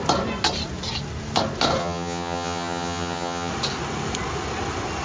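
Metal spatula scraping and clanking against a steel wok of fried rice, several sharp strikes in the first two seconds, then a steady rush of the gas burner and sizzling as the wok is tossed.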